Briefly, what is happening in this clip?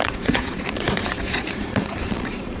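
Small cardboard box being opened by hand: faint rustling and scraping of the flap and box, with a few sharp ticks.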